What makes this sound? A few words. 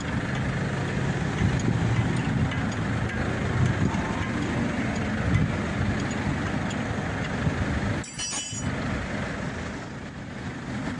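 vehicle engine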